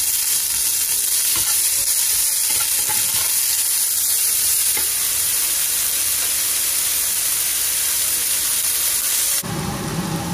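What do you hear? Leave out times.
Bell pepper and onion strips sizzling in hot oil in a cast iron skillet as they are stirred with a silicone spatula.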